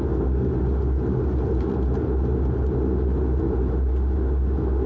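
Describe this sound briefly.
Dash 8-400's Pratt & Whitney PW150A turboprop and propeller running on the ground, heard from inside the cabin beside the engine: a loud, steady drone with a deep hum beneath it.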